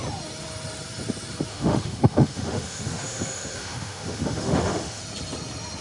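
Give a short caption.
A truck's engine running close by, with gliding whine tones and a few knocks.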